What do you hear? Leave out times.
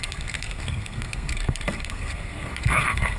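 Hobie PA14 kayak moving through water: water splashing and lapping against the hull.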